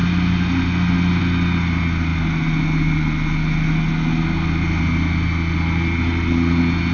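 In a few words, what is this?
ultralight aircraft engine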